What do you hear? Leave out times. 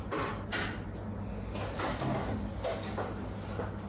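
Household handling sounds: about six separate knocks and clicks of cupboard doors and a container being moved about.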